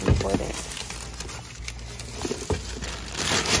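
Plastic shopping bags and a foil snack bag rustling and crinkling as they are handled and lifted out of a car trunk, with a sharp thump shortly after the start and a few light knocks.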